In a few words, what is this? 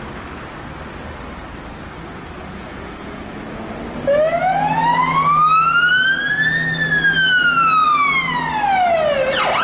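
fire engine siren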